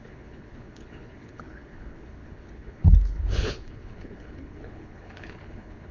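Close-up chewing and mouth sounds of someone eating pozole, with small clicks of a spoon. A loud low bump and a sharp knock come about three seconds in, as the red plastic cup is lifted close to the microphone.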